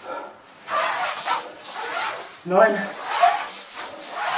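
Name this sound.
breathing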